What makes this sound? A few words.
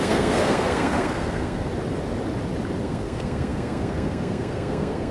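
rushing noise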